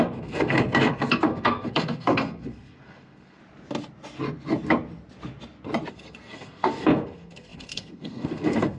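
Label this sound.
part scraping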